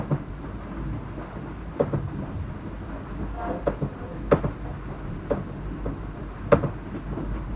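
Computer mouse clicking, about eight sharp clicks with some in quick pairs, over a low steady background hum.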